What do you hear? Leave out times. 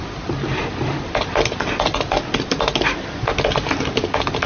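Typing on a low-profile Apple keyboard.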